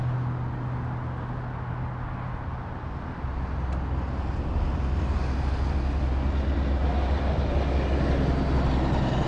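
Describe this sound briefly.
Heavy diesel engines of Peterbilt Class 8 tractor-trailers running as the trucks pass along a highway, with tyre and traffic noise.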